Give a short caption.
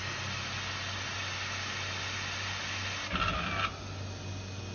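A Taylor CNC capacitor-discharge stud welder cycling.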